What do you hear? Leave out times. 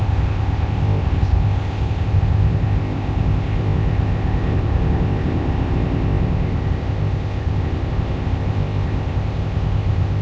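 Mercedes-Benz O530 Citaro city bus heard from inside the passenger cabin while driving: a steady low diesel engine drone mixed with road noise, the engine note shifting as the bus speeds up and eases off, with a few faint rattles.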